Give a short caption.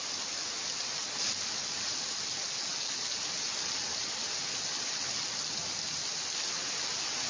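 Heavy rain pouring down in a steady downpour, a dense even hiss.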